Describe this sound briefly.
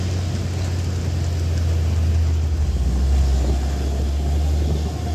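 Heavy trucks' diesel engines running as they crawl past close by: a deep, steady engine drone.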